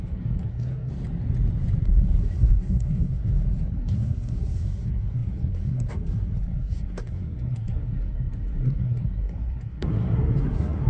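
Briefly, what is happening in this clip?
BMW 520d (G60), a four-cylinder diesel, driving along.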